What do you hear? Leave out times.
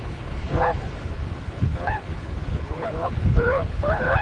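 Canada geese honking.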